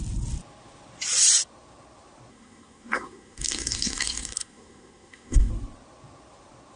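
Lipstick tube and plastic lipstick mold being handled: a short hiss, a click, then about a second of scraping as the tube is pushed into the mold, followed by a sharp knock, the loudest sound.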